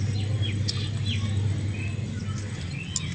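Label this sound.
bird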